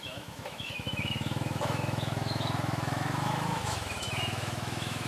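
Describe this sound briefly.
Small birds chirping on and off outdoors.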